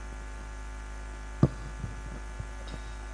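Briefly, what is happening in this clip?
Steady electrical mains hum from a stage PA sound system, with a few faint knocks.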